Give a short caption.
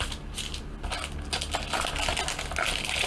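Foil-wrapped trading card packs crinkling and rustling as they are handled, lifted out of a cardboard box and stacked, with a few sharper clicks among them.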